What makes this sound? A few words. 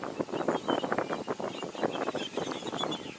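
rustling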